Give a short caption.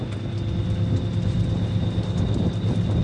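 Small fishing boat's engine and net-hauling gear running with a steady low drone.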